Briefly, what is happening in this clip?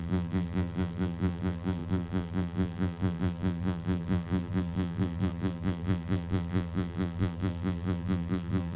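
Mercedes-Benz OM 936 six-cylinder turbo-diesel of a Citaro C2 LE city bus idling at a standstill, a rough, rattling idle.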